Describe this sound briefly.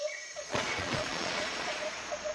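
Birds calling: rows of short repeated chirps, quick falling whistles and a low trill.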